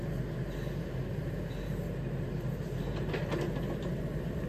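Diesel engine of an XCMG XE75DA excavator running steadily, with a few sharp knocks about three seconds in.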